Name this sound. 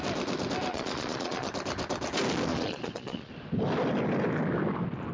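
howitzer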